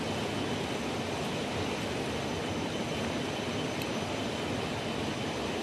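Swollen river rushing: a loud, steady wash of water noise.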